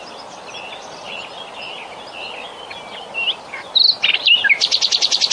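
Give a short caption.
Small birds chirping and singing in short, separate phrases.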